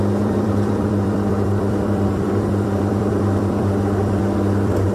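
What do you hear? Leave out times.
Honda Gyro X (TD01, late type) 49 cc two-stroke single-cylinder engine idling steadily with a deep, low note.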